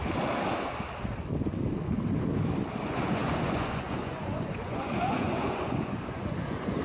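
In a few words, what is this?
ocean waves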